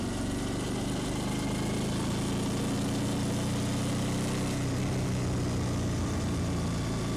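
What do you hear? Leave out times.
Vehicle engine running while driving in traffic, its pitch rising and falling with speed, under heavy road and wind noise.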